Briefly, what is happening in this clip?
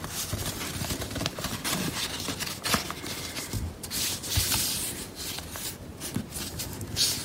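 Origami paper being folded and creased by hand: faint, irregular rustling and crinkling, with short sharp crackles as the folds are pressed flat.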